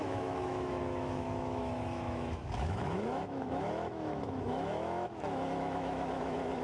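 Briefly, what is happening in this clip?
Dodge Ram pickup's V8 engine with open headers and stacks, heard from inside the cab, revving up and down repeatedly while the truck drives in a demolition derby. Its pitch rises and falls in several long sweeps, with a few short drops in level.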